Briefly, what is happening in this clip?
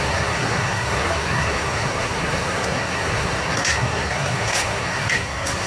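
Chopped chicken gizzards and vegetables sautéing in a steel pot, a steady sizzle, while a spatula stirs them.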